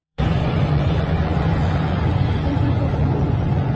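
Tanks driving past with a loud, steady, deep engine rumble that cuts in suddenly about half a second in after silence.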